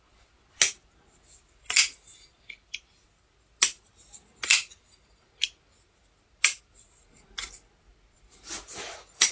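WESN Allman titanium frame-lock flipper knife being flicked open and shut over and over: about eight sharp metallic clicks, some seconds apart, as the blade snaps out and locks and is closed again, with softer scraping sounds near the end.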